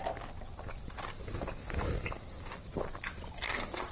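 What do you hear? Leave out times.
A person eating golgappa (crisp pani puri shells): scattered short crunches and mouth clicks over a steady high-pitched whine.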